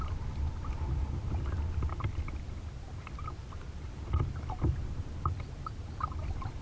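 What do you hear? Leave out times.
Double-bladed kayak paddle dipping into lake water stroke after stroke, with small splashes and drips, over a steady low rumble of water against the hull. A few sharp knocks stand out.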